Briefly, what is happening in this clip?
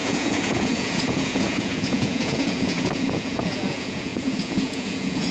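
Passenger train running along the track, heard from on board: a steady rumble of wheels on rail with irregular clicks and clatter.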